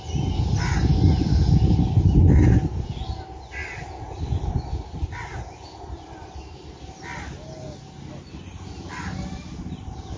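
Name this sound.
crow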